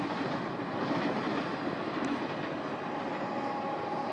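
A train running past on the track: the steady rolling noise of its wheels and cars, with a faint thin whine coming in about three seconds in.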